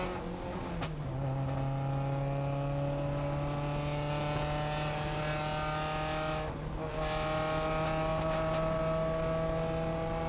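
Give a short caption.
Mazda Miata race car's engine heard from inside the cockpit at full throttle.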